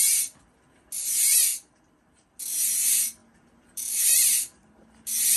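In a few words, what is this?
fishing reel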